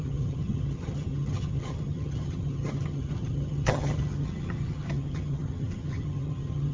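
Pruning shears cutting a fiddle leaf fig's woody stem: faint clicks and one sharper snip about three and a half seconds in, over a low rumble of handling noise.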